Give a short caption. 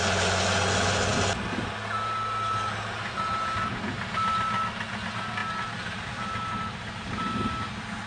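Caterpillar D6N crawler dozer working.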